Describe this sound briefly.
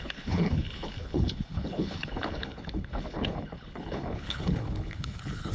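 Wind rumbling on the microphone in an open boat, with scattered knocks and rustles as a person moves about the fibreglass deck handling a fishing rod.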